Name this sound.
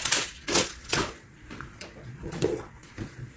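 plastic packet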